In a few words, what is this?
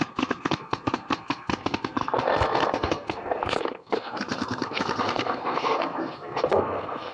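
paintball gun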